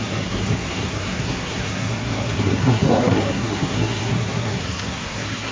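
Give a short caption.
Thunderstorm: steady rain falling throughout, with thunder rumbling.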